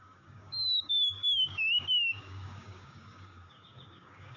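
Oriental magpie-robin giving one long, loud whistled phrase about a second in, falling in pitch with a wavering dip near its end. Faint short chirping notes follow near the end.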